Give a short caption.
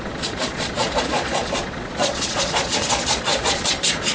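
Watercolour brush on textured watercolour paper.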